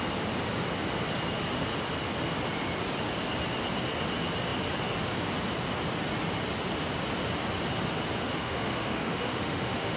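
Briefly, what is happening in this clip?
Steady, even rush of flowing water, with a faint thin high tone held through it.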